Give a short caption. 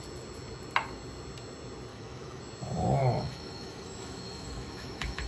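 Plastic spatula handling a raw hamburger patty and setting it in a stainless-steel frying pan.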